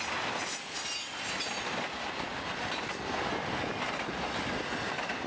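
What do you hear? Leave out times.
Freight cars of an intermodal train loaded with highway trailers rolling past at speed: a steady rumble and clatter of steel wheels on the rails, broken by short high-pitched wheel squeals.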